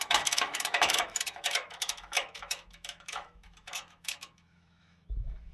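Metal ratchet buckle of a tie-down strap clicking and clattering as it is worked by hand: a rapid run of clicks, then single clicks a couple of times a second that stop a little before the end. A low thump follows near the end.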